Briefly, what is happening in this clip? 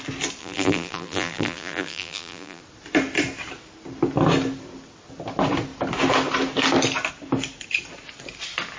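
Plastic centre-console trim pieces of an Infiniti G35 being handled, turned over and set down on a wooden workbench, giving irregular clicks, taps and rattles. A steady low hum runs underneath.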